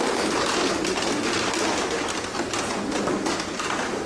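Congregation sitting down in rows of chairs after standing, with rustling, shuffling and chairs knocking and creaking, dying away.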